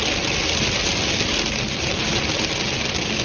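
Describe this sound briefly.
Heavy rain hitting the roof and windscreen of a moving car, heard inside the cabin over steady engine and wet-road tyre noise.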